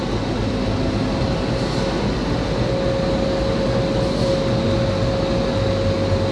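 Steady industrial machinery noise from a forging plant: a constant rumble with a steady mid-pitched whine that stops near the end.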